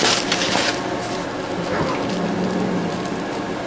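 A mylar food-storage bag crinkling and crackling as it is handled for about the first second, then quiet room tone.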